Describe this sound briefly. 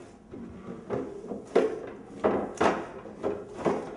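A mop being worked across a hard floor.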